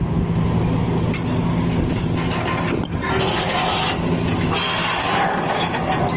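Sumitomo SH210 tracked excavator's diesel engine running at a steady pitch, with swells of higher hissing noise over it and a short knock about two and a half seconds in.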